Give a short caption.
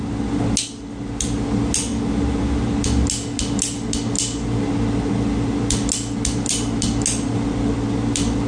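A flashlight's switch clicking on and off in quick groups of sharp clicks, signalling SOS in Morse code, over a steady low hum.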